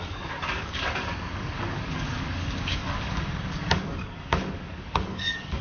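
Meat cleaver chopping crocodile meat on a round wooden chopping block: a sharp chop just after the start, lighter knocks, then three chops about two-thirds of a second apart later on, over a steady low rumble of traffic.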